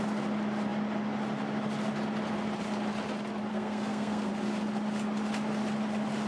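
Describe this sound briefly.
Inside a moving Volvo B10BLE single-deck bus: engine and road noise under a steady hum from the engine's cooling fan, the vacuum-cleaner-like 'hoovering' sound.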